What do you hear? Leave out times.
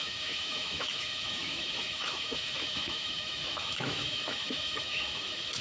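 Eating rice by hand from a steel plate: fingers squishing and mixing rice and curry, with chewing and scattered small clicks and taps, over a steady faint high hiss.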